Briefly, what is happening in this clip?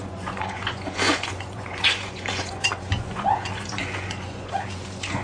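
Close-miked eating sounds: slurping and chewing of spicy fire noodles, with irregular short clicks and smacks of chopsticks against a ceramic dish. A low steady hum runs underneath.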